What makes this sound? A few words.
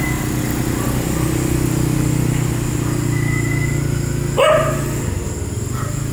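dog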